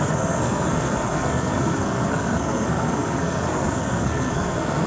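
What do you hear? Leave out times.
Floodwater rushing in a muddy torrent.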